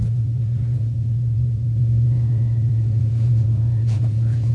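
Steady low hum, with a couple of faint soft clicks and rustles of fabric against the microphone.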